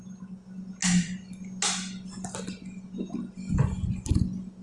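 Sharp clicks of a wall light switch being turned off, two clear clicks about one and two seconds in, then softer clicks and low thumps near the end, over a faint steady hum.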